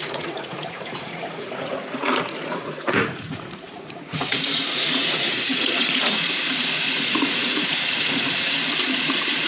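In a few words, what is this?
sink tap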